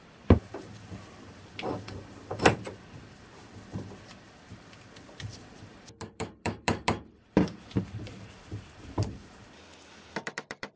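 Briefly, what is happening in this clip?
Hammer striking a steel punch to drive the old wooden handle remains out of the eye of a rusty axe head clamped in a vise.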